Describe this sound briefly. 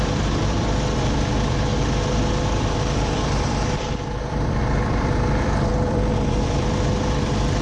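Small garden tractor engine running steadily.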